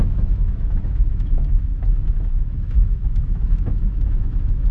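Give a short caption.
Cabin noise of a Toyota pickup truck crawling over a rough dirt trail: a steady low rumble from the engine and tyres, with scattered knocks and rattles as it jolts over stones.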